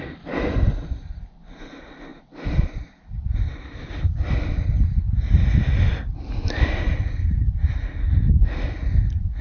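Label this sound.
breathing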